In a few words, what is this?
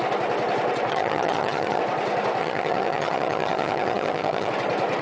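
snowblower engine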